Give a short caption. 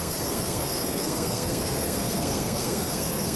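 Helicopter engines and rotor running loud and steady, heard close from aboard at the open cabin door while it hovers for a winch rescue.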